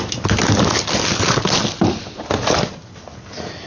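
Rustling and crinkling of card packaging as hands work an encased card out of a small cardboard box. The sound comes in irregular bursts for about three seconds, then stops.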